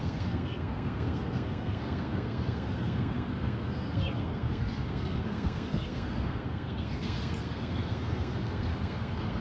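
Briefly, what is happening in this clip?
Steady low rumble of a distant freight train rolling across a trestle, with short bird chirps scattered over it.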